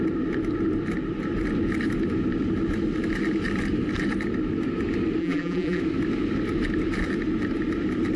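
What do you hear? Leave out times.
Steady rush of wind and road noise from a road bike being ridden along a city street, picked up by a camera mounted on the bike, mostly a low rumble with an even level throughout.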